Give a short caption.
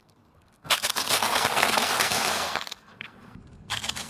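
Car tyre rolling over and crushing wafer ice-cream cones.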